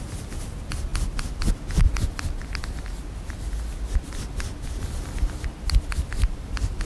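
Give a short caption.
Close-up rubbing and brushing against the microphone, a dense run of tiny crackles and clicks with an occasional louder tap.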